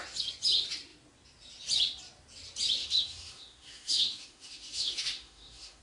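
A bird calling over and over in short high chirps, about one a second and sometimes two in quick succession.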